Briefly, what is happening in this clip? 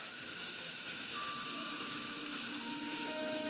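Food sizzling steadily on a hot teppanyaki griddle.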